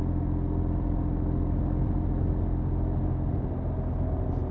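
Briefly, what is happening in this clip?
Motorcycle engine and exhaust running steadily at cruising speed, heard from the rider's seat.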